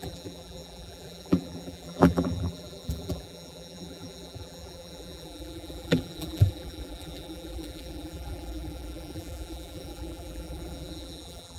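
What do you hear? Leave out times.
Knocks and clicks of small metal cylinder lanterns and wooden boards being handled and set down on a wooden tabletop: a busy run of sharp knocks.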